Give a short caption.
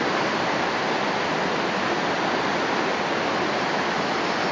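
Steady rush of flowing water, an even sound that holds unchanged throughout.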